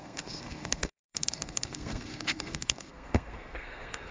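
Wood being split with a knife blade: rapid crackling clicks, then two sharp knocks near the end. The sound cuts out completely for a moment about a second in.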